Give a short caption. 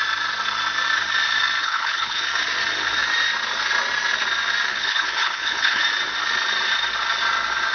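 Esky Lama V4 coaxial RC helicopter with Xtrèm motors in flight, its electric motors and twin rotors giving a steady high whine.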